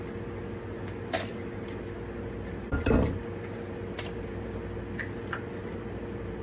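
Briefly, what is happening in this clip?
An eggshell knocked against the rim of a glass mixing bowl to crack it.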